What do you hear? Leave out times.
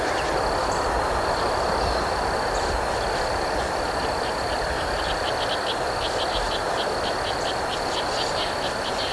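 Insects chirring in autumn woods: a steady high drone.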